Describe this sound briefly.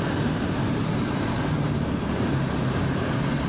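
Ultralight aircraft's engine and propeller droning steadily as heard inside the cockpit, with wind rush. The engine note shifts slightly a couple of times as power is adjusted on the approach to land.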